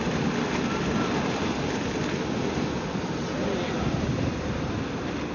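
Heavy ocean waves breaking as a steady rush of surf, with wind buffeting the microphone.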